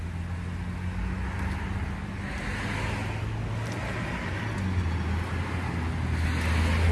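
A motor vehicle's engine running, a low steady hum that grows louder toward the end.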